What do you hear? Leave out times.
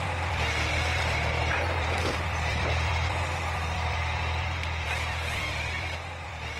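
Forestry harvester at work: its diesel engine runs steadily under load, with a high wavering whine coming and going and occasional sharp knocks.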